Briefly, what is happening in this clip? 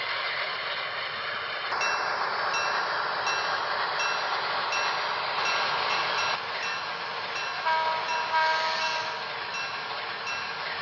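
Alco FA diesel locomotive sounds from an MTH HO-scale model.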